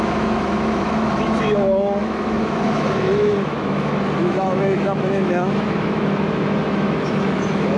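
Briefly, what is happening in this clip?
Steady drone of a tractor's diesel engine held at working speed while it packs cotton in a module builder, with a person's voice rising and falling over it now and then.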